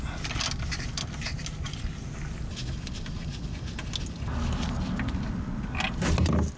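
Small clicks and scrapes as a metal drain plug, already broken free, is turned out by hand from the Gen 4 Coyote's metal oil pan, with one brief louder noise about six seconds in.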